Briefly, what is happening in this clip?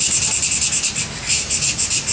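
Felt-tip marker scribbling quickly back and forth on paper as a shape is coloured in.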